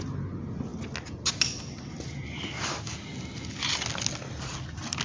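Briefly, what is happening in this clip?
Irregular clicks, knocks and clinks of small hard objects being handled, over a low steady background noise.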